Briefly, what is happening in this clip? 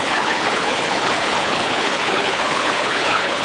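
Heavy rain falling steadily on trees, leaves and roofs.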